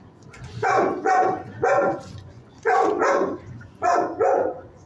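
A dog barking in short runs, three barks, then two, then two, about seven in all.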